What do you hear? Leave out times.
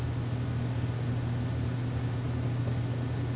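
Dry-erase marker writing on a whiteboard, faint scratchy strokes over a steady low room hum.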